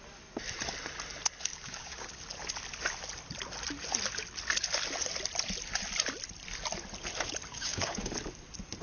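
Water splashing and trickling beside a plastic kayak as a fish is let go by hand, followed by scattered small clicks and knocks of fishing tackle being handled. The noise starts about half a second in, with a few stronger knocks near the end.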